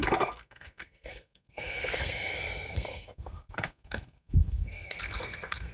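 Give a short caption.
Mercedes-Benz W211 engine switched off at the key.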